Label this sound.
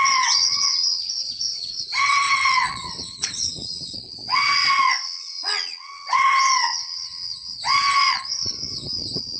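people shouting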